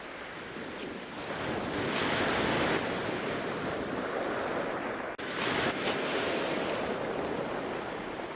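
Wind and ocean surf rushing steadily, with wind buffeting the microphone. It breaks off briefly about five seconds in and cuts off sharply just before the end.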